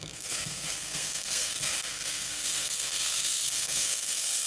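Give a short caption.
Red-hot knife blade sizzling as it cuts into a pomegranate, the fruit's juice boiling off against the hot steel.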